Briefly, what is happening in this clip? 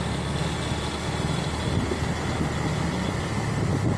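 Motorcycle engine idling.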